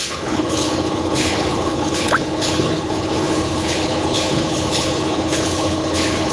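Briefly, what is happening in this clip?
2D CNC wire bending machine running, its wire feed and bending head making rapid, irregular clicks and clacks as steel wire is fed and bent.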